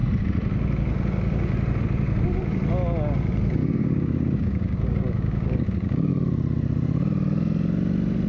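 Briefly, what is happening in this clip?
Sport motorcycle engines running at idle, a steady low drone throughout.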